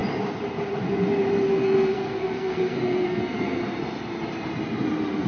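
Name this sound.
train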